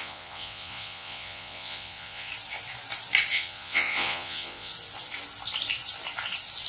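Potato cubes sizzling in hot oil in a kadhai, a steady hiss, while a perforated metal spoon scoops them out; the spoon knocks sharply twice a little past halfway.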